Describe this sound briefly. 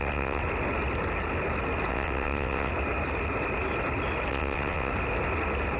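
Steady wind rush over an action camera's microphone on a road bike moving at about 25 to 40 km/h, mixed with tyre noise on asphalt. A faint steady high whistle runs through it.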